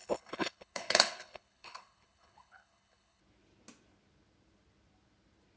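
Handling noise from a plastic-cased analogue continuity tester: one short clack and rustle about half a second in, then a couple of faint clicks as its rotary selector is turned to the battery-check setting.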